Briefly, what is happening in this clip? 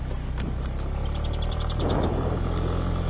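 Motorcycle engine running steadily under way, its pitch shifting a little with the throttle, over wind noise on the microphone. A few sharp knocks come through along the way.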